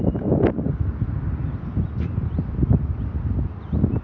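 Wind buffeting the microphone outdoors: a low, uneven rumble, with a few light knocks along the way.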